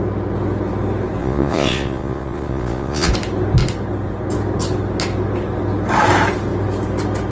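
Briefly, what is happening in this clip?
Spoon knocking and scraping while spreading thick cupcake batter into paper liners in a metal muffin tin.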